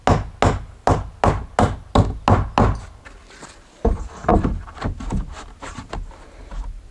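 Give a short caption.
Hammer driving nails into wooden roof planks.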